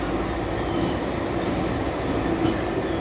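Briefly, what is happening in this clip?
A GBRf Class 66 diesel locomotive, its two-stroke V12 engine running with a steady drone, passes light engine with no train behind it, and its wheels run on the track.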